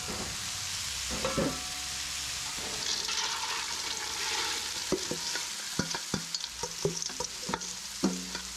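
Ground beef sizzling on a hot flat-top griddle in a steady hiss, while mixed vegetables are poured from a stainless steel bowl into a pot of V8 juice. Metal rings briefly near the start and about one and a half seconds in, and over the second half a spoon scrapes and taps against the metal bowl in quick clicks.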